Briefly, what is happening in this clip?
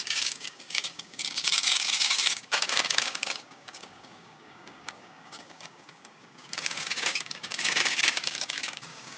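Plastic instant-noodle packet (Neoguri ramen) crinkling and being torn open, in three bouts of rustling handling with quiet pauses between.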